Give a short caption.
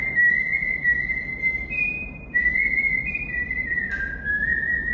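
A person whistling a slow, wandering tune, with notes that slide up into pitch.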